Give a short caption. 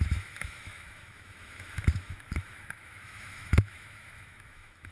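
Snowboard riding through powder snow: a steady hiss of the board sliding and snow spraying, broken by frequent irregular low thumps and knocks as the board rides over bumps.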